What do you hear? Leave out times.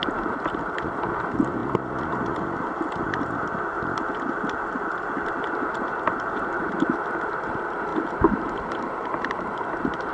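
Underwater sound picked up by a camera in its waterproof housing.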